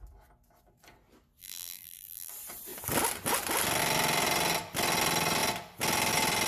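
Pneumatic impact wrench running an axle nut down onto the front axle: it spins freely for about a second and a half, then hammers in three bursts with short breaks between as the nut tightens.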